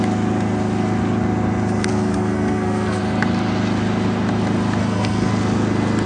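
A steady, even engine-like drone that does not rise or fall, with a few faint clicks over it.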